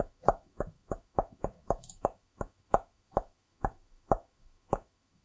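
Soft clicking at a computer: a run of about sixteen short, sharp clicks, coming about four a second at first and slowing to about one a second near the end.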